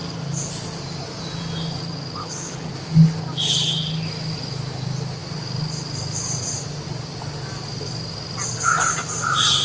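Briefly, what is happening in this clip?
Insects chirping steadily with a continuous high trill.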